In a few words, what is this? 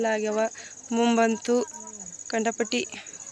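cricket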